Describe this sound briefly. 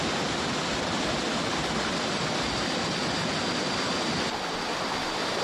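Shallow rocky stream running: a steady rush of water over stones, with a few brief knocks.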